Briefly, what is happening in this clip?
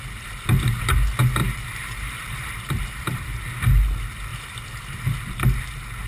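A J/24 sailboat under sail: wind gusting on the microphone and water rushing past the hull, broken by irregular sharp slaps and knocks as the boat meets the chop.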